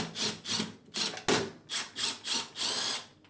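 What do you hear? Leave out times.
Cordless driver with a T15 Torx bit backing screws out of a dishwasher door's stainless steel inner panel.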